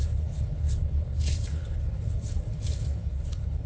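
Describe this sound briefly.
Scattered light clicks and scrapes of metal hand tools being handled on an engine's cylinder head as a thread tap and tap handle are set into a head port, over a steady low hum.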